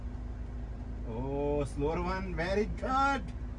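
A car engine idling steadily with a low rumble and hum. About halfway through, a voice calls out in a few long, drawn-out phrases over it.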